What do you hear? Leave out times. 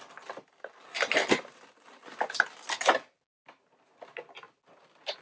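Clear plastic packaging crinkling and crackling as it is handled.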